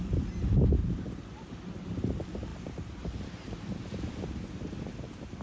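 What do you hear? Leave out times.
Wind buffeting the microphone over small waves washing in, with gusts that come and go.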